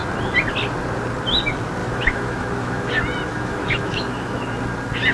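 Several birds singing faintly, a scatter of short chirps and quick rising and falling notes a few times a second, over the steady low hum and hiss of an old film soundtrack.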